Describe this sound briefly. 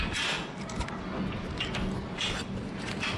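Keys jingling and a padlock clinking against a metal mesh gate while it is unlocked: a run of irregular metallic clicks and clanks, with a few louder rattles.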